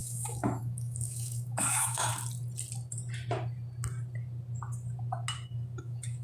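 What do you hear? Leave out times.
Metal spoon stirring cornstarch-coated beef slices in a stainless steel bowl: irregular wet squishes and light clicks of the spoon against the bowl, over a steady low hum.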